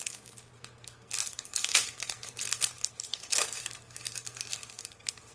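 Booster-pack wrapper being crinkled and torn open in irregular crackly bursts, the sharpest crackle about two seconds in, dying down after about four seconds.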